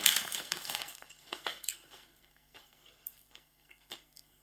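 Hand-cooked potato crisps being bitten and chewed: a loud crunch in the first second, then quieter chewing with scattered crackles that fade out.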